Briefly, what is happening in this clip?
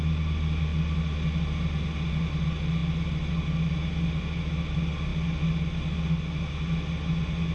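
Light training aircraft's engine and propeller running steadily in flight, heard from inside the cockpit as a loud, even drone.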